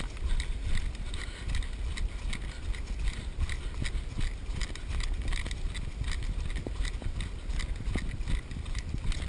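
Running footsteps on a dirt forest trail: quick, even footfalls over a steady low rumble.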